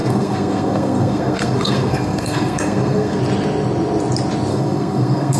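A person eating soft khichuri by hand: fingers mixing the rice and lentils on the plate, then chewing with small wet clicks and smacks. A steady low hum runs underneath.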